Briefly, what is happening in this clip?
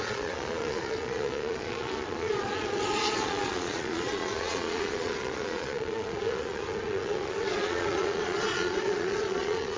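A pack of 600cc micro sprint cars racing on a dirt oval, their motorcycle engines running at high revs, the pitch rising and falling as they go through the turns.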